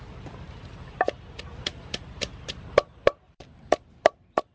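Wooden pestle pounding garlic and chili in a mortar to make a paste: a steady run of dull knocks, about three a second, starting about a second in.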